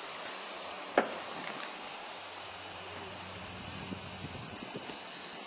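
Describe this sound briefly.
A summer chorus of cicadas in the trees.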